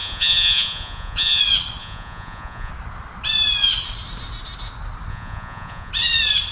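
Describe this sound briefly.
Blue jay giving harsh, squawking calls, about a dozen in ones and twos.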